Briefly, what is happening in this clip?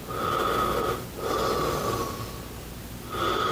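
A man breathing faintly and slowly in and out through an open mouth, about seven breaths, as he rides out the burn of a Carolina Reaper pepper.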